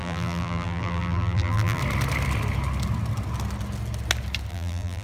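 Pigeons taking off as a flock, their wings clapping and flapping in a quick run of sharp claps for about three seconds, one clap louder than the rest near the end. Under it runs a steady low rumble.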